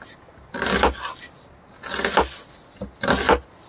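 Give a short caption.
Knife chopping vegetables finely on a cutting board.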